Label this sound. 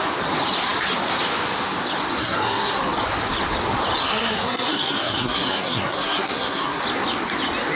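birds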